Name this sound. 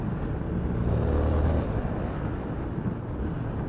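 motorcycle engine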